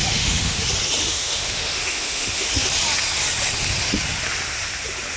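Skis sliding over groomed snow with a steady hiss, under a low rumble of wind on the microphone as the skier moves downhill.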